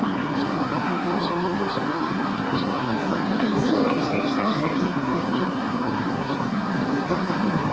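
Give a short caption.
Small birds chirping and twittering in scattered short notes over a steady outdoor background noise.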